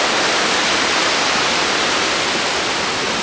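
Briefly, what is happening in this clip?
Waterfall cascading over rocks.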